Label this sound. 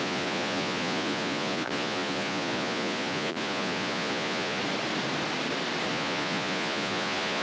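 flowing water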